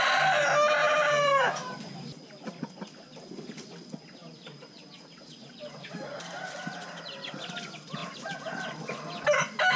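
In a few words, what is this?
rooster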